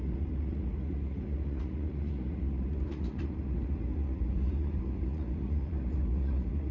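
Cabin noise of a Boeing 737-800 taxiing: a steady low rumble from the CFM56 jet engines at taxi thrust and the wheels rolling over the taxiway, heard from inside the cabin.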